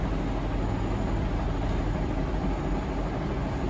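Steady low background rumble with nothing else happening: room noise.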